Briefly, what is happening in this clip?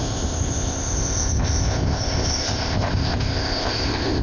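The English Electric diesel engine of Class 20 locomotive D8188 is running under power with a loud rumble.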